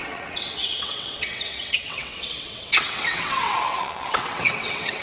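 Badminton doubles rally: rackets hitting a shuttlecock several times, sharp cracks roughly a second apart, with court shoes squeaking on the wooden floor between the shots.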